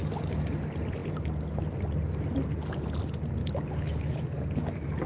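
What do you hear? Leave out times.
Water splashing and dripping from paddle strokes and lapping against the inflatable kayak's rubber hull as it moves across the lake, in many small irregular splashes over a steady low hum.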